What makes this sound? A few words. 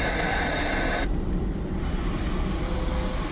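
car crash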